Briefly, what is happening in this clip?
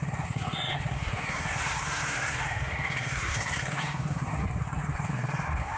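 Motorcycle and road traffic noise heard from a moving vehicle, a steady low rumble throughout.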